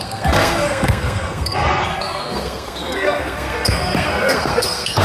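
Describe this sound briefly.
Basketball bouncing on a hardwood gym floor during play, a handful of irregular thuds, among players' voices echoing in a large gym.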